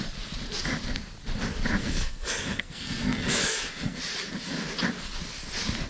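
Footsteps plunging and crunching through deep snow, with clothing and trekking poles swishing close by, in an uneven run of steps.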